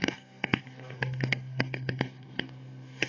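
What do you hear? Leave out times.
Whiteboard eraser rubbing back and forth across a whiteboard.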